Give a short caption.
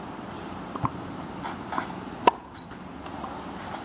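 Tennis racket striking the ball.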